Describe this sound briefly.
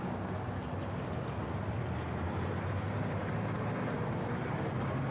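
City street traffic: vehicle engines running and passing.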